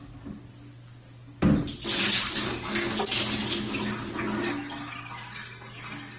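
A knock, then the last of the water in a toilet tank pouring out into a bathtub as the tank is tipped, splashing for about three seconds before trailing off.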